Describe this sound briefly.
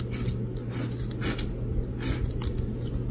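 A plastic scratcher tool scraping the coating off a scratch-off lottery ticket in a series of short, faint strokes, over a steady low hum.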